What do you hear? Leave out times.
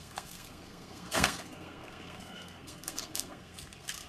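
Hands opening a shrink-wrapped trading-card hobby box: plastic wrap and cardboard rustling.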